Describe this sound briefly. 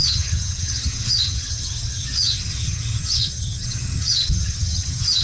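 Evening outdoor chorus.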